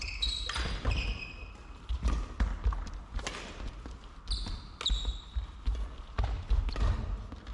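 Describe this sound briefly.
Badminton rally.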